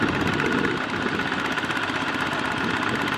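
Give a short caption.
Kubota ZT140 single-cylinder diesel engine of a two-wheel walk-behind tractor running steadily under load as it drives a loaded rice trailer through deep mud. There are a few brief louder clunks.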